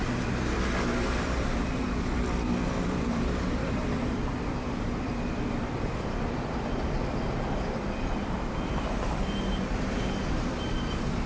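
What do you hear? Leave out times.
Steady city street traffic noise with a low rumble.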